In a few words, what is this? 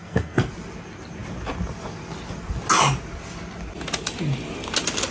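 sticker handling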